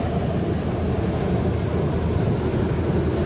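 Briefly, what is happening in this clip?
Biomass sawdust burner running with its flame lit: its blower fan and burning fuel make a loud, steady rushing noise that does not change.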